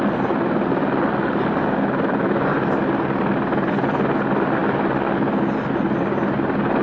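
Aircraft running loud and close, a steady rushing engine noise with a low hum held at one pitch.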